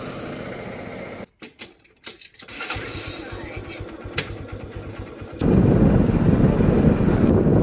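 Honda Shine motorcycle's single-cylinder engine running at idle with an even pulsing beat, starting about two and a half seconds in. For the last two seconds, loud rushing wind on the microphone while the bike is ridden.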